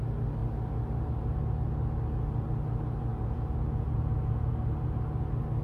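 Room air-conditioning unit running with a steady low hum.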